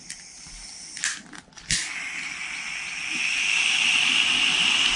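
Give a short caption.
Butane soldering iron being lit: three sharp clicks of its igniter, the third catching.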